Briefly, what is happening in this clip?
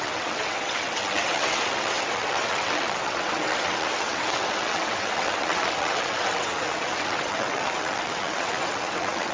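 Distant jet airliner on final approach, its Rolls-Royce Trent XWB engines heard as a steady rushing noise.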